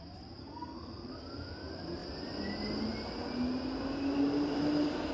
Sound effects > Vehicles
The sound of a tram passing. Recorded in Tampere on iPhone 13 with the Voice Memos app. The purpose of recording was to gather data from vehicles passing by for a binary sound classifier.
tram, Tampere, field-recording